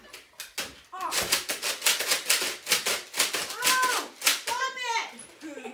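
Boys' wordless vocal exclamations, with two rising-and-falling calls in the second half, after a stretch of rapid clattering.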